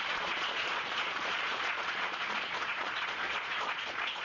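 Audience applauding, a dense run of many hands clapping that begins to thin out near the end.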